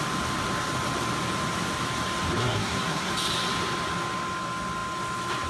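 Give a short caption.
Ryko Soft Gloss Maxx rollover car wash running, its cloth brushes spinning over a car.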